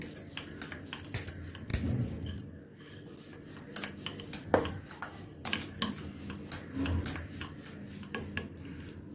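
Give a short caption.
Wooden rolling pin rolling out a large sheet of flour-dusted dough on a stone counter, giving irregular light clicks and knocks as the pin rolls and taps. A steady low hum runs underneath.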